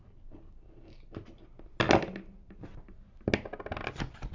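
Hands handling paper and washi tape on a planner page: rustles and small taps, a loud crinkling crackle about two seconds in, and a quick run of crackles near the end.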